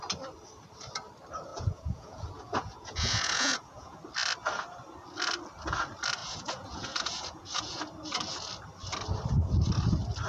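Rubber A36 V-belt being worked by hand onto the air-compressor pulley of an OM 366 LA truck engine, engine off: short scraping and rubbing sounds with small clicks and knocks, and a low thump near the end.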